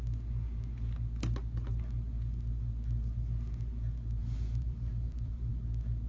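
Steady low background rumble, with faint scattered clicks and one sharper tap about one and a half seconds in.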